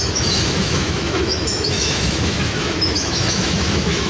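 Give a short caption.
Railroad tank cars rolling past at close range: a steady rumble of steel wheels on the rails.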